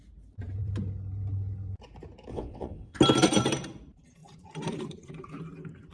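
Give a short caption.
Separate kitchen handling sounds from making drinks: short knocks and clinks of cups and glassware.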